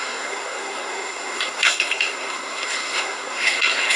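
Hard plastic angle inserts of a corner clamp set clicking against each other as they are handled: a few light clicks about two seconds in and some fainter ones near the end, over a faint steady hum.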